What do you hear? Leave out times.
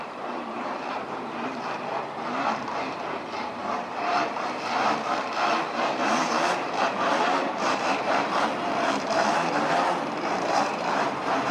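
Engine and propeller of a large radio-controlled aerobatic model airplane running hard in flight, its note rising and falling with the throttle.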